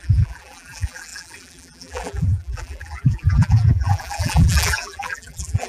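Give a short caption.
Amaranth leaves being swished by hand in a basin of water and lifted out dripping, with irregular splashes and trickles.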